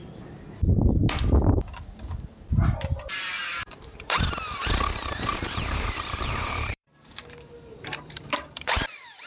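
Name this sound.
electric drill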